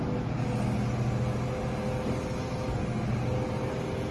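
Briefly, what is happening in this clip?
Truck engine and hydraulic pump powering a truck-mounted Palfinger loader crane as its boom is raised.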